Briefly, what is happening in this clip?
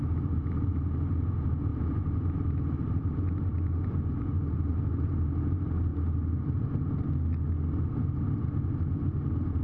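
Light aircraft's piston engine and propeller droning steadily at cruise, heard from inside the cockpit.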